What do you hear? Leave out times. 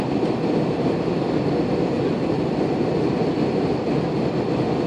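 Steady cabin noise inside a jet airliner in flight: a constant rumble of turbofan engine and rushing airflow, with faint steady whining tones above it.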